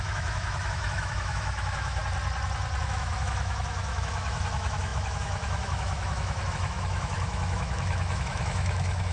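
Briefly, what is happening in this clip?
Boeing Stearman PT-13D Kaydet's nine-cylinder Lycoming R-680 radial engine running steadily at low taxiing power as the biplane rolls past.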